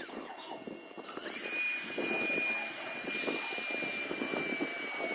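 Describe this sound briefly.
Small handheld cordless vacuum's motor running with a high whine.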